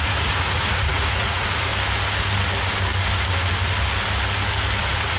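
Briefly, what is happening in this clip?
Masala paste sizzling steadily in oil in a nonstick kadhai over a low flame, fried until the oil has separated.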